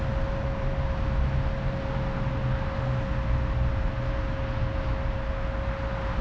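Fiido Q1S electric scooter running flat out at top speed: its stock 250 W motor holds a steady whine at one pitch over a constant rush of wind and road noise and a low rumble.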